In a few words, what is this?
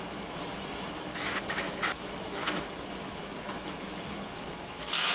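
wood lathe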